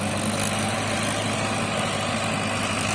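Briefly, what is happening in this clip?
Sonalika tractors' diesel engines running hard under load as they try to pull a loaded trolley out of deep mud.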